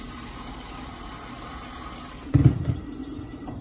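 Kitchen sink tap running steadily. A brief low thump comes about two and a half seconds in, and the water stops near the end.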